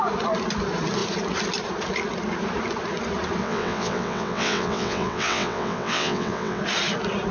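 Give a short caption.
A disturbed swarm of wild honeybees buzzing steadily around their cut comb. Scattered sharp clicks and knocks sound over the buzzing.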